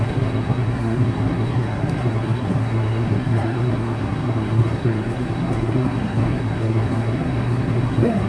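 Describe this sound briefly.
TECO MP29FH portable air conditioner running in cooling mode on its lowest fan setting: a steady, even hum.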